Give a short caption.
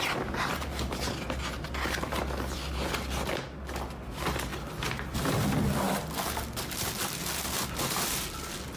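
Clear plastic packaging bag crinkling and rustling, mixed with paper and cardboard being handled, as a new vacuum cleaner is lifted out of its box.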